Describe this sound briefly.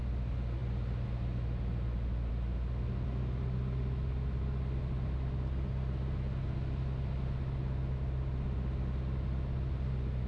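Piper Cherokee PA-28-140's four-cylinder Lycoming engine and propeller droning steadily, heard inside the cabin as a constant low hum.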